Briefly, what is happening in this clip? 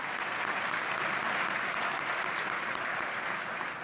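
Audience applauding, with sharp individual claps close to the microphone standing out over the crowd's clapping.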